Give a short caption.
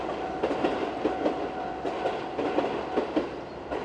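A Japanese level-crossing warning bell rings in a steady repeating pattern.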